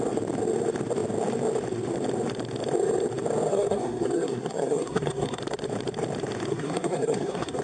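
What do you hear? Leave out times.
Steady road noise of a bicycle ride picked up by a camera mounted on the handlebars: tyres rolling on asphalt and the bike's frame vibrating.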